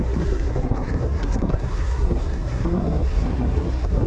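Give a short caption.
Steady wind rumble on a moving microphone, with rattle and crunch from a cyclocross bike ridden fast over rough ground.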